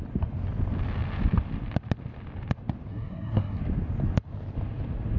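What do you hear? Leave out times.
Aerial firework shells bursting.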